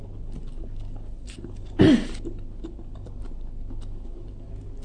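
Close-up mouth sounds of a person chewing food, with small wet clicks, over a low steady hum. About two seconds in there is a short, louder sound from a voice, and a sharp click comes near the end.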